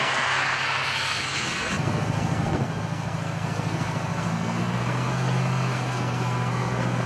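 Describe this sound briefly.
Rushing, splashing water from the waves of a side-launched cargo ship, with a steady low engine hum beneath.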